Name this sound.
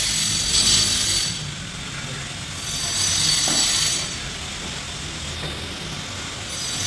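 power tool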